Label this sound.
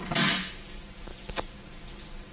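speech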